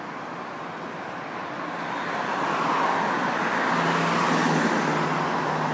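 A car approaching and driving past on the street, its tyre and engine noise swelling from about one and a half seconds in, with a steady low engine hum joining in the last couple of seconds.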